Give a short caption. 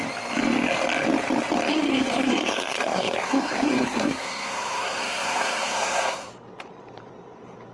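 Panasonic electric hand mixer running, its beaters churning a butter, sugar and egg cookie batter in a glass bowl, with occasional knocks against the bowl.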